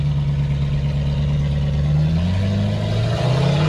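Four-wheel-drive truck engine running under steady throttle, then revving up, rising in pitch from about halfway through.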